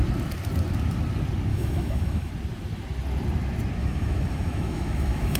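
Steady low rumble of street traffic noise, with a few faint clicks.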